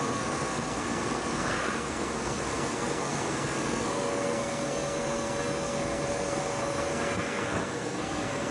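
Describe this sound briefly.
1996 Kitamura H400C CNC horizontal machining center running under power: a steady mechanical drone and hiss, with faint steady whining tones that come and go.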